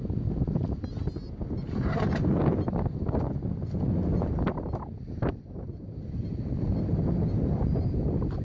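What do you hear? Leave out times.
Wind buffeting the microphone, a steady low rumble, with a few light knocks from handling.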